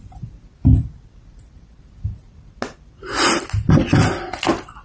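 Tarot cards being handled: a soft thump about a second in, a single click, then faint rustling and light taps of cards being drawn and turned over in the last two seconds.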